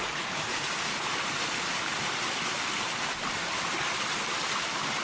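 Running water, an even steady rush.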